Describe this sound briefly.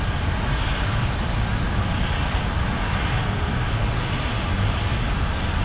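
Norfolk Southern intermodal freight train rolling past: a steady low rumble of the diesel locomotive and the wheels of the container well cars on the rails.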